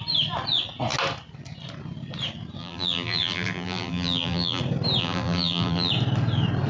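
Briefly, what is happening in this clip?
Chickens peeping.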